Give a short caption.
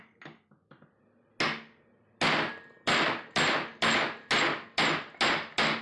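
Hammer blows on the metal CV head of a Ford F-250 drive shaft, knocking a U-joint bearing cap out of its yoke. A few light taps come first.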